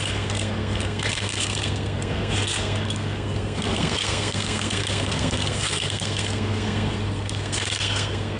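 A person eating dirty fries: soft chewing with crackles and clicks from handling the food, over a steady low hum. A louder bump comes about three and a half seconds in.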